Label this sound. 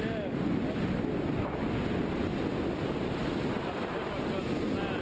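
wind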